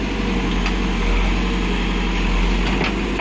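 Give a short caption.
Diesel engine of a Caterpillar backhoe loader running steadily while the hoe digs, its note rising and falling with the hydraulic load.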